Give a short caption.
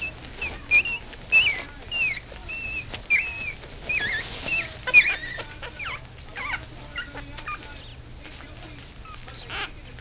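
Ten-day-old Yorkie Poo puppies squeaking and whimpering.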